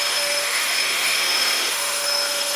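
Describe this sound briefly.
Upright vacuum cleaner running steadily on carpet: a rushing of air with a steady mid-pitched hum and a high whine over it, unchanged throughout.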